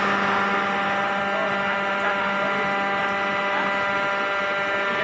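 Vertical hydraulic baling press running, its pump motor giving a steady hum and whine made of several even tones.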